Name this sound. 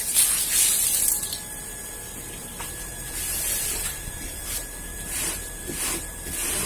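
squeegee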